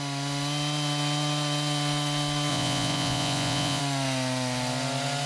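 Chainsaw on a PortaMill PM14 chainsaw mill ripping lengthwise through a squared log: a steady engine drone under cutting load over the hiss of the chain in the wood. Its pitch sags slightly and then begins to rise near the end.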